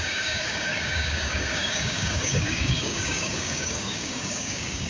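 Freight train of tank cars rolling past: steel wheels running on the rails with a steady rumble and a high, continuous wheel squeal.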